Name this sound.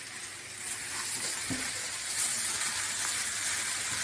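frying pan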